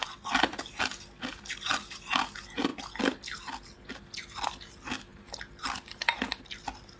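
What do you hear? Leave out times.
Ice cubes dusted with matcha powder being bitten and chewed close to the microphone.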